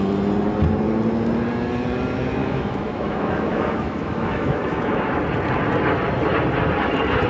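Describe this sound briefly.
Jet engines of display aircraft flying overhead.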